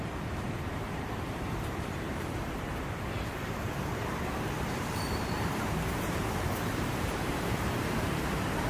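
Steady road traffic noise from vehicles passing on the street.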